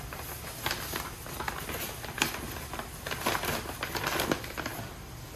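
Irregular light clicks and taps, thickest a little past the middle, over a steady low rumble.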